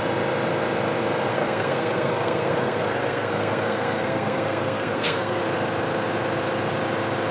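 Steady hum of a stopped R62 subway car, its ventilation and onboard equipment running with several steady tones. About five seconds in, one short, sharp hiss of air, typical of the train's pneumatic brakes venting.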